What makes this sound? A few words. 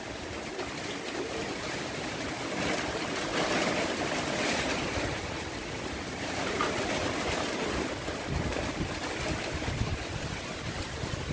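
wind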